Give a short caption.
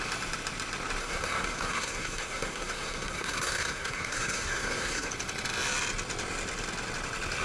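Two-stroke moped engines idling around a crowd of riders, with voices chattering.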